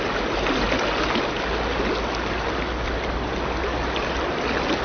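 Fast, shallow river riffle rushing steadily over stones, with a low steady rumble underneath.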